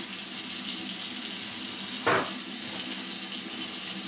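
Kitchen faucet running steadily, filling a pot with hot water. A single short knock a little over two seconds in is the loudest moment.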